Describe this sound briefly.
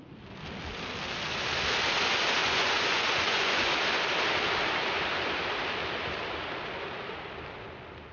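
Aerial firework shells bursting.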